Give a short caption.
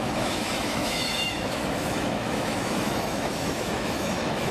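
Class 47 diesel locomotive running slowly as it hauls a train of coaches over curved trackwork.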